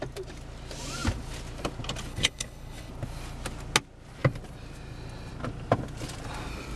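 Steady low hum of a diesel car engine running, heard from inside the cabin, with several sharp clicks and knocks scattered through.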